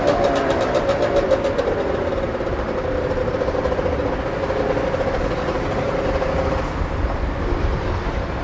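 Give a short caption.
City road traffic.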